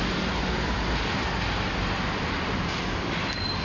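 City street traffic noise: a steady low rumble of vehicle engines and tyres.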